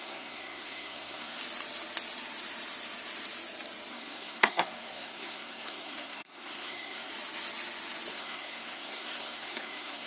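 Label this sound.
frying pan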